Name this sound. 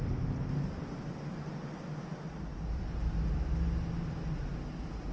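wind noise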